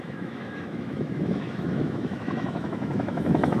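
Firefighting helicopter with a water bucket slung beneath it, flying toward the listener. Its rotor chop grows steadily louder as it comes closer.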